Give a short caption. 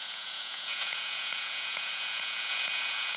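Radio receiver tuned across the VHF airband giving open static hiss with no signal.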